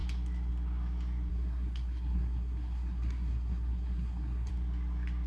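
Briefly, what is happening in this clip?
A steady low hum runs throughout. Over it come a few faint soft ticks and rubbing sounds as hands massage seasoning into a raw basa fish fillet on a plastic cutting board.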